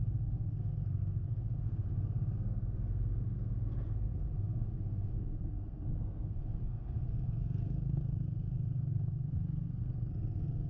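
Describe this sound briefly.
Motorcycle engine running steadily on a slow ride, a low continuous drone.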